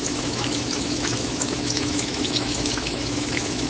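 Batter-coated eggplant slices (beguni) deep-frying in hot oil: steady sizzling with many small pops and crackles, over a steady low hum.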